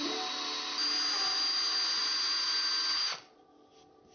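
Power drill boring a small hole into wood. The motor runs steadily, speeds up and gets louder with a high whine about a second in, and stops after about three and a half seconds; a few faint clicks follow near the end.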